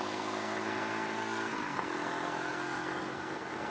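Quad bike (ATV) engine running steadily, its pitch dropping about two seconds in as it eases off.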